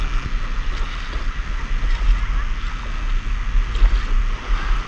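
Water swishing and lapping around a stand-up paddleboard as it is paddled, with wind rumbling on the microphone.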